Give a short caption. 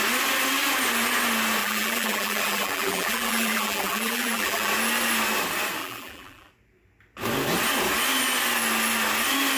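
Electric blender running, pureeing peeled beans with peppers, onions and water into moi moi batter.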